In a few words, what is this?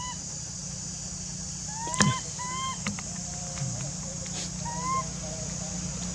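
monkey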